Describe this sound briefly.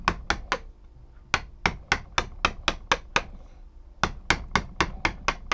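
Fine-toothed hand saw cutting a wooden handle scale clamped in a vise.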